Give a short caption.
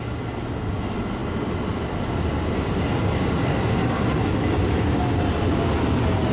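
A JR Central electric train, a 313 series coupled to a 211 series, pulling into the station and braking to a stop.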